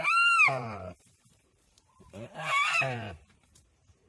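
A deer calling out in distress twice, loud cries about a second long that rise in pitch and then fall away, as it is eaten alive by a Komodo dragon.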